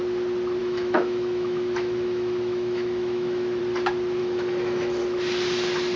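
A steady hum running throughout, with a few light clicks and taps from a chopstick being drawn through stiff soap batter in a slab mold, the sharpest about a second in. A brief soft rustle comes near the end.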